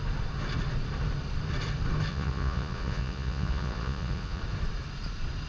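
Steady, rumbling outdoor noise: the distant roar of Horseshoe Falls' water with wind buffeting the microphone, the level wavering up and down.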